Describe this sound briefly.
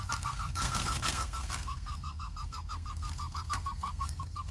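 Lesser coucal nestlings calling in the nest: long runs of rapid, evenly pulsed calls.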